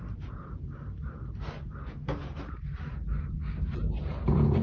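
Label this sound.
breathing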